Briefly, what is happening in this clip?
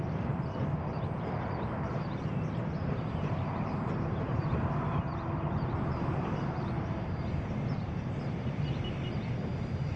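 Distant steam-hauled train, with Baldwin locomotive No. 820 at its head, rolling across a steel viaduct: a steady low rumble.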